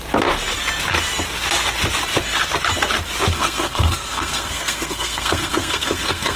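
White plastic slotted organizer basket being handled and wiped down with a cloth: scattered light plastic clacks and knocks, the sharpest just under half a second in, over soft rubbing.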